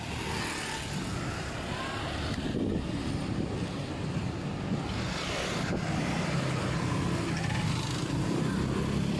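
Street ambience with road traffic running by; a low engine rumble grows louder near the end.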